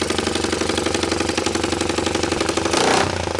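Motorcycle engine running fast and steady through an aftermarket racing exhaust that is packed with noodles and water, with a short louder burst about three seconds in as it is revved.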